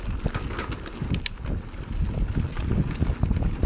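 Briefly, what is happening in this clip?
Wind buffeting a bike-mounted camera's microphone over the rumble of mountain bike tyres rolling on a rocky dirt track, with a few sharp clicks and rattles.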